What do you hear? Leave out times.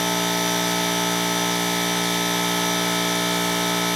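Power drill running steadily at constant speed, spinning a cylinder hone inside the engine's cylinder bore.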